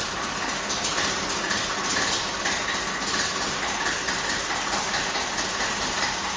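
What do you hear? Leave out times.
IFA S4000 truck's four-cylinder diesel engine running steadily and loudly, having just caught on a cold start.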